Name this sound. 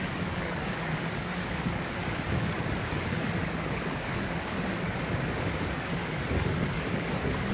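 rain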